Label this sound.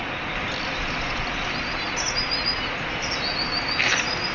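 bird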